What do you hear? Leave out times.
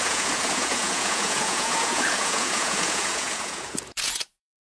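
Small waterfall splashing steadily down a rock face into a pool, as an even rushing of water.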